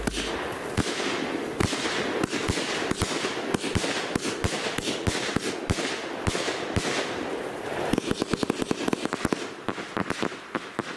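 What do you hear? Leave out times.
A 49-shot multi-effect firework battery firing.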